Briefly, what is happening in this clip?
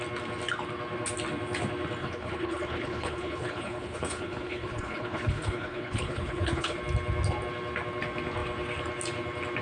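Eating sounds close to the microphone: scattered short clicks and smacks of chewing and fingers picking food.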